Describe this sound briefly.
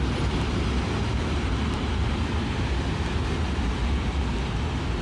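Freight train rolling through the yard, a steady rumble of wheels on rail.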